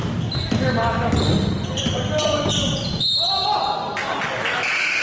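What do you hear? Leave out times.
Gym sounds of a high school basketball game: a basketball bouncing on the hardwood floor amid shouting voices, echoing in the large hall.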